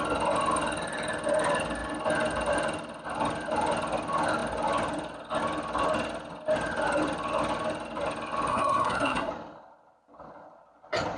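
Bridgeport milling machine's end mill cutting a block of white acetal plastic, a dense chattering cutting noise with steady tones in it. The cutting noise stops abruptly about nine seconds in, followed by a single sharp click.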